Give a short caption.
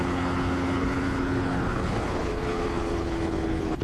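Kawasaki Ninja 400's parallel-twin engine through a full aftermarket exhaust with the catalytic converter removed, running under way at steady revs.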